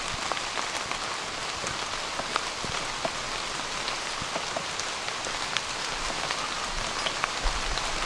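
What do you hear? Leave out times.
Steady rain falling on rainforest foliage, with scattered individual drops ticking sharply.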